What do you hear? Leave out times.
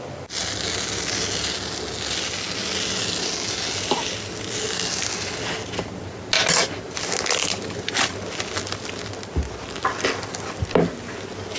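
Slime being squeezed, kneaded and stretched by hand.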